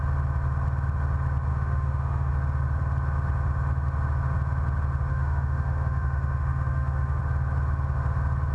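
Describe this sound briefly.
Light single-engine propeller airplane's engine and propeller droning steadily in flight, heard from inside the cockpit.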